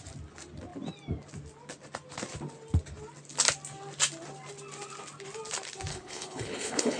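Plastic snack packaging crinkling and crackling in the hands, in irregular rustles with a few sharper crackles around three to four seconds in. Faint animal calls are heard underneath.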